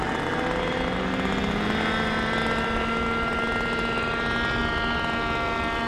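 Radio-controlled model aircraft's motor and propeller running up. The whine rises in pitch over about two seconds, then holds a steady pitch.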